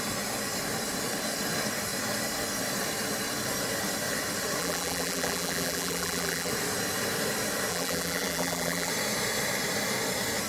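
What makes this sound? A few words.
gas flame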